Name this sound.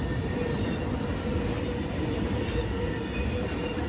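freight train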